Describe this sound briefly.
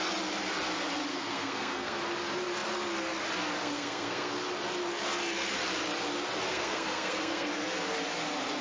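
A pack of 410 sprint cars racing, their 410-cubic-inch V8 engines running hard, the pitch of the pack rising and falling as the cars lap the track.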